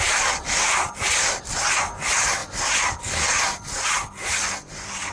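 Two-man falling crosscut saw worked back and forth through a standing tree trunk by two sawyers, its teeth rasping through the wood in a steady rhythm of about two strokes a second.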